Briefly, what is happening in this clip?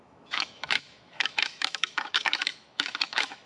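A steady rustling hiss.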